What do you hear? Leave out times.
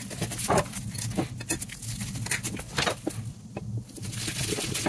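Small metal parts of a Carcano rifle being scrubbed and scraped by hand to clean off rust and grime after boiling: scratchy scrubbing strokes with frequent sharp clicks and taps of metal.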